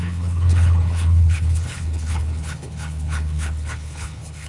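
Light irregular scraping and clicking as a bypass oil filter adapter is screwed by hand onto the engine's oil filter post, over a steady low hum.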